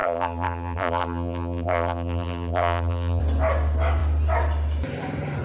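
A dog barking repeatedly, about one bark a second, over a steady low hum that stops about five seconds in.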